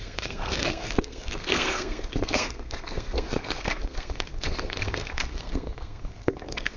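Close-up eating sounds of a cream-filled, watermelon-decorated cake being bitten and chewed, with its paper wrapper crinkling in the hands and many small wet clicks and crackles.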